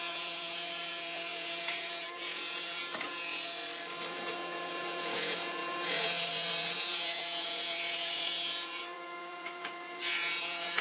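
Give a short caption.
An electric power tool running on wood, with a steady motor hum under the working noise. The sound changes abruptly several times, as at cuts between clips.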